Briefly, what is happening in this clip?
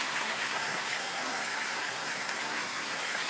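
A small brook rushing over rocks and spilling over a little concrete dam as a small waterfall: a steady rush of water.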